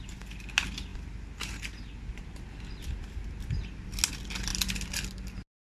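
Leaves and twigs of a mango tree crackling and rustling as green mangoes are picked by hand. A sharp crack comes about a second in, and a quick run of crackles comes about four seconds in.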